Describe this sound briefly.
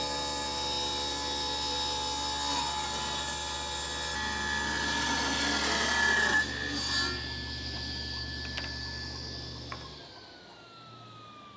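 Table saw ripping the corners off a square wooden turning blank, with the motor humming steadily under the cutting noise.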